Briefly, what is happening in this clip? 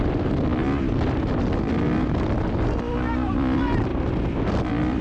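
Yamaha dirt bike engine running steadily while the bike is held up in a wheelie, its pitch wavering slightly with the throttle, with wind rushing over the microphone.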